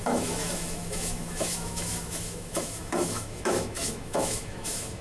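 A spatula stirring and scraping fine vermicelli as it roasts in ghee in a frying pan: steady rubbing, broken by a few sharper strokes in the second half.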